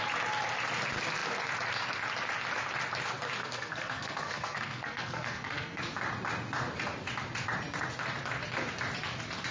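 Audience applauding, a dense clapping that thins out into more separate, distinct claps later on.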